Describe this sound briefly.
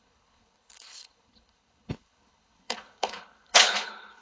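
Metal clinks and knocks with a ringing tone.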